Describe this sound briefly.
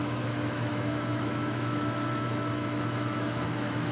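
Vacuum cleaner running steadily: a constant low motor hum with an airy hiss of suction, heard close to the nozzle.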